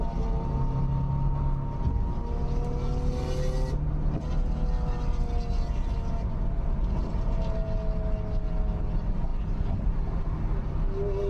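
Cars driving fast on a highway, heard from inside a following car's cabin: engine notes gliding up and down in pitch over a steady road rumble.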